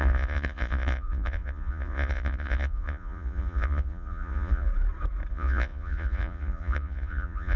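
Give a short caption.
Onboard audio from a scale RC rock crawler (Axial SCX10) driving over rock: a quick run of sharp knocks and clatter.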